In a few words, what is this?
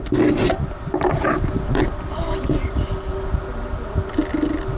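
knocks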